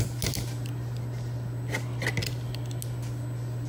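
A few light metallic clicks as the chrome nested sockets of a Klein 7-in-1 nut driver are worked into its handle: two in the first half-second and a few more around two seconds in. A steady low hum runs underneath.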